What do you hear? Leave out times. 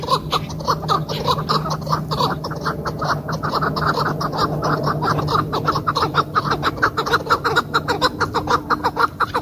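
Chukar partridges calling.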